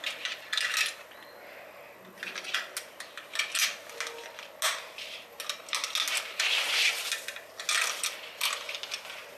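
Handling noise of a small plastic voice amplifier being turned over in the hands: scattered clicks and taps from its case and metal lanyard clasps, with rustling of the fabric strap. The sharpest clicks come about three and a half and four and a half seconds in.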